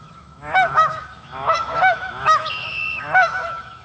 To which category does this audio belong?
Sound effects > Animals